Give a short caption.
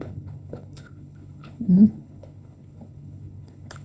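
Close-miked mouth chewing of shrimp sushi: soft, wet clicks and smacks of lips and tongue.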